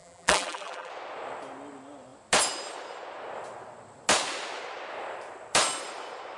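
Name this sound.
gunshot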